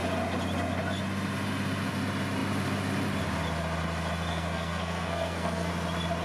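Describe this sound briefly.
Komatsu D60P crawler bulldozer's diesel engine running steadily under load as it pushes earth.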